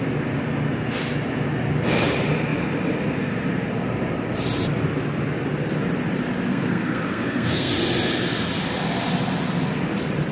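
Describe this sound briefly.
Marinated flank steaks sizzling as they are laid on a hot commercial char-grill.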